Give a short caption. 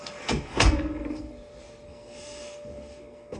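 Interior door being opened: a few clicks and knocks.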